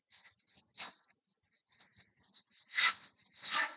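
An animal's breathing: a series of short, breathy sounds, the two loudest near the end, under a second apart.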